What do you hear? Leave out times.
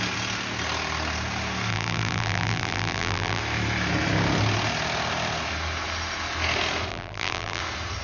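Motor or engine running steadily and loudly, its pitch wavering slightly.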